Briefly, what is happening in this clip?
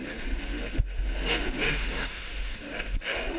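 KTM two-stroke off-road motorcycle engine revving up and down over and over as the throttle is worked hard.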